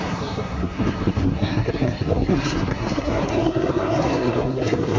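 Radio-controlled aerobatic model airplane's propeller engine running in flight, its pitch falling gently in the second half.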